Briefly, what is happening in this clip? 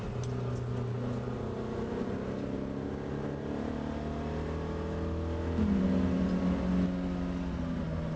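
Alfa Romeo Bertone coupé's twin-cam four-cylinder engine, heard from inside the cabin, pulling hard on track, its pitch climbing and dropping with the gear changes.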